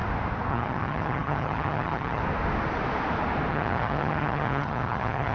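Steady noise of heavy multi-lane road traffic.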